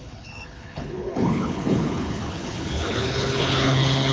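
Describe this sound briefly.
CNC foam cutting machine running: a steady machine hum with thin high whines for most of the time.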